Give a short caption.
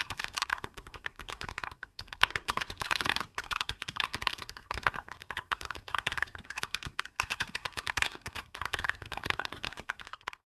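Fast, continuous typing on a 65% mechanical keyboard with Light Wave V2 (Candy Jade Green) linear switches lubed with 106 oil, MT3 ABS keycaps and an aluminium plate.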